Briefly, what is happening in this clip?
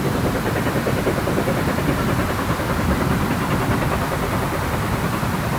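A train running on the track: a steady low rumble with no distinct beats.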